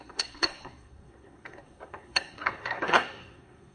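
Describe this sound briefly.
Steel tools clinking and knocking against a steel fixture table as they are handled.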